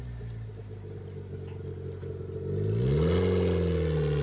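Turbocharged 1.6-litre four-cylinder engine of a 1991 Mazda Miata with turbo-back straight pipes, running low, then revving up sharply about three seconds in and holding the higher revs.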